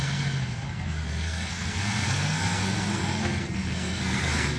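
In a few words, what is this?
car engine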